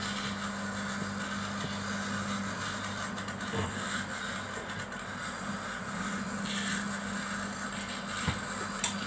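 Steady low hum under an even hiss of room noise. The hum drops out for a few seconds and comes back, and a few faint clicks and knocks come late on.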